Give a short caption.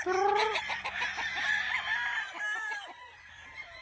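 Several gamefowl roosters crowing one after another, with clucking in between.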